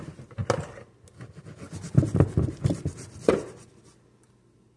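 A utensil scraping and knocking against a glass baking dish while pudding is spread, in irregular strokes that stop about four seconds in.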